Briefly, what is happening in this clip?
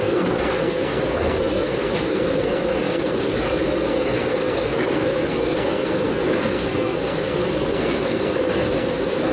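Mitsubishi CNC laser cutting machine at work on 1.6 mm sheet metal: a steady machine hum with hiss.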